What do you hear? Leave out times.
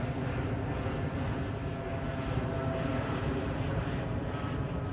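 Boeing 787 Dreamliner's jet engines at climb power just after takeoff: a loud, steady jet noise with a deep rumble and a few faint whining tones.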